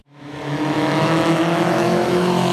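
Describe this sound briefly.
A vintage racing car's engine running hard as it drives up the road, its pitch rising slightly, holding.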